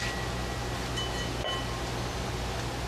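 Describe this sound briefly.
A few light clinks of a glass pot lid against a small cookware pot as the lid is handled and lifted off, each ringing briefly.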